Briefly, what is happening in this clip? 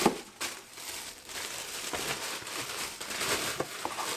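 Clear plastic packaging wrap crinkling and crumpling as it is bunched up and stuffed into cardboard boxes, with a couple of sharper knocks from the boxes being handled.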